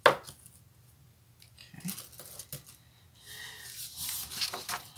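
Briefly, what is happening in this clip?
Paper and a translucent plastic sticker sheet being handled.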